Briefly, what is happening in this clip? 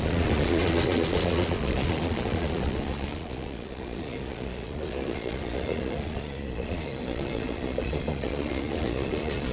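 Freight train of autorack cars passing at close range: the steady rumble of steel wheels on rail.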